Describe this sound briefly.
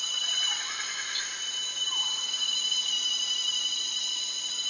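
Tropical rainforest insect chorus: several insects holding steady, high-pitched tones, with short calls scattered through.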